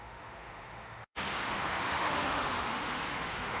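Steady rushing traffic noise from a dual carriageway, coming in after a short break in the sound about a second in. Before the break there is a quieter road background with a low hum.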